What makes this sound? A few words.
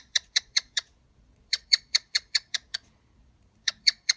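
cockatiel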